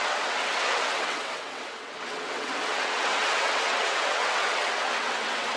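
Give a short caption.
Steady rush of wind and sea on the open deck of a moving cruise ship, with wind buffeting the microphone and a faint low hum underneath.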